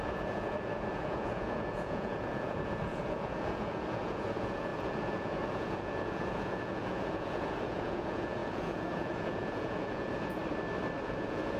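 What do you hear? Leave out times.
Steady running noise inside the passenger car of an ET2M electric multiple unit travelling at speed: wheels on rails with a constant high whine over it.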